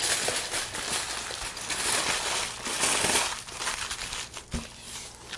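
Aluminium foil crinkling and crumpling as it is folded and wrapped around a portion of raw pork ribs, in uneven rustling bursts that die down near the end, with a soft knock just before it stops.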